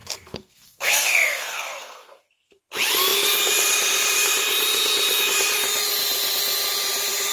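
Electric belt sander with a coarse 80-grit belt on a rough-sawn cherry slab. It is switched on briefly about half a second in and winds down with a falling pitch. It starts again about two and a half seconds in, spins up and runs steadily with a high whine as it sands.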